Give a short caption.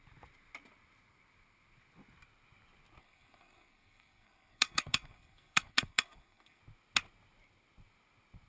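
Paintball markers firing: a few single shots.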